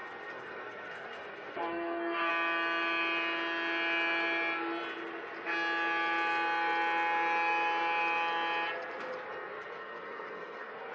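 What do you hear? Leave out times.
Model freight train rolling along the layout's track with a steady rumble.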